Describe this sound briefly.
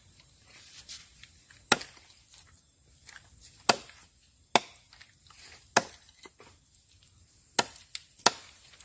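Food being chopped with a knife in slow single strokes.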